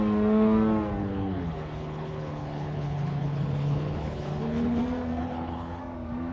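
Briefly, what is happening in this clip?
Desert Aircraft DA-120 twin-cylinder two-stroke gas engine with a canister exhaust, driving a large radio-controlled Extra aerobatic plane in flight.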